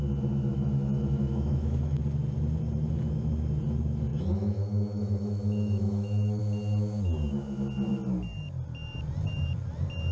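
A quadcopter drone's motors and propellers whining steadily, heard through its own onboard camera. The pitch jumps up about four and a half seconds in as the drone climbs and drops back about three seconds later. From about five and a half seconds in, a high beep repeats two or three times a second.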